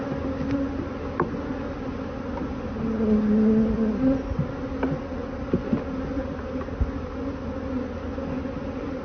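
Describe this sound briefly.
Honey bees buzzing in a steady hum around an opened hive.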